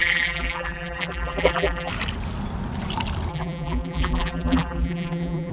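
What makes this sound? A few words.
fish splashing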